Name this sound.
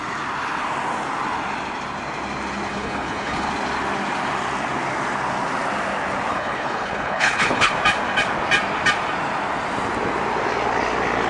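truck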